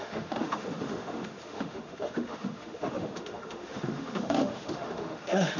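A block-and-tackle hoist being hauled by hand under the heavy load of a giant bluefin tuna: irregular low sounds of rope, blocks and effort, with a louder scuffing burst near the end.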